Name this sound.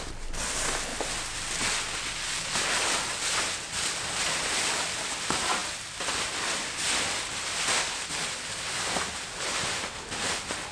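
bubble wrap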